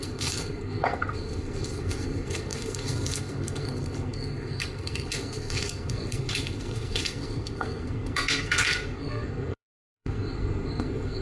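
Papery red onion skin crackling and a small knife scraping and clicking as the skin is peeled off, with a sharp click about half a second in and a quick run of crackles near the end, over a steady background hum.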